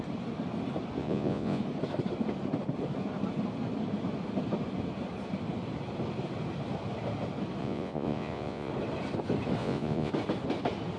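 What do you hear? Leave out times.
Express passenger train running at speed, heard from a coach window: a steady rumble and rattle of wheels on the track.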